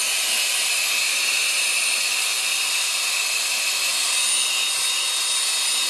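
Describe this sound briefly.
Baseus A3 cordless car vacuum running in blower mode, blowing dust out of a computer case.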